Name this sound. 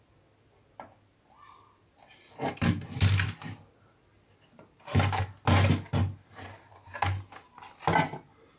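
handling noise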